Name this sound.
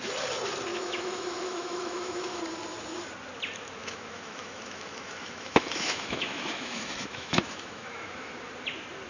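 insect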